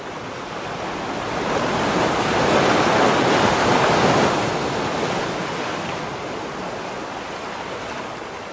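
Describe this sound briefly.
Ocean surf.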